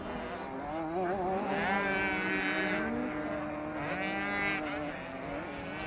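Two-stroke 65cc motocross bikes revving on the track, several engines at once, each rising sharply in pitch as it is accelerated, most clearly about two seconds in and again about four seconds in.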